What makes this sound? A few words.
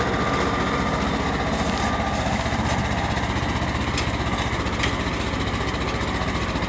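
tractor engine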